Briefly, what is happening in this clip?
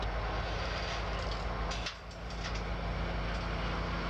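Slow-moving Canadian Pacific freight train of tank cars rolling past, steel wheels rumbling steadily on the rails.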